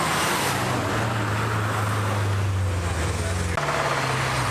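Car engines running steadily at low revs as cars pull out past the crowd, with a strong low hum. About four seconds in the sound cuts abruptly to a different car's slightly higher engine note.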